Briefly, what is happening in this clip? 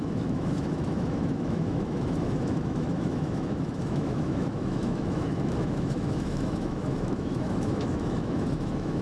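Cabin noise of an Airbus A300B4-600 slowing down on the runway after touchdown, ground spoilers up: a loud, steady rumble of engines and wheels on the runway.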